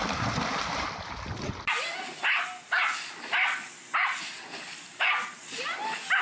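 A rushing noise for about two seconds, then a small white dog barking over and over, about eight short, sharp barks in quick succession. A steady hiss from a garden hose spraying into a pool runs under the barks.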